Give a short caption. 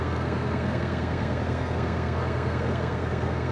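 Steady drone of a Cessna 140's four-cylinder engine and propeller, heard from inside the cabin, with no change in speed.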